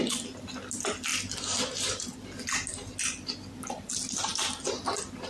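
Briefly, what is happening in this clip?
Close-miked chewing of chicken biryani: a steady run of irregular wet smacks and short clicks of the mouth and teeth.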